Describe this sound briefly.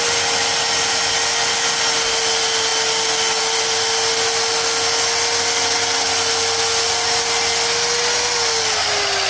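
Sliding compound miter saw motor spinning up to a steady high whine while cutting wooden crown molding.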